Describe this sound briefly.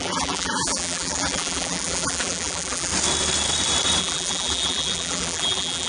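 Halved boiled eggs frying in hot oil in a pan.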